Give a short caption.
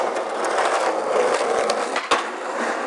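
Skateboard wheels rolling steadily over a smooth concrete floor, with a few sharp clacks of the board hitting the ground.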